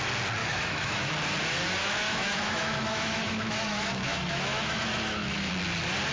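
Engines of several demolition-derby compact cars revving hard at once, their pitch rising and falling as they push against each other, loud and close to clipping.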